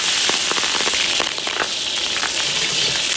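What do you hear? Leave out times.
Wet, freshly blanched chicken feet hitting hot oil in a large wok: loud, continuous sizzling with many sharp crackling pops as the water on them spits in the oil.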